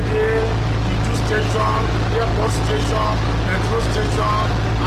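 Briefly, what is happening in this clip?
A man talking over a loud, steady low hum inside a light-rail train carriage.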